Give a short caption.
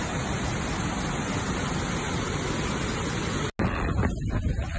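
Steady roar of a large waterfall, a dense even rush of falling water.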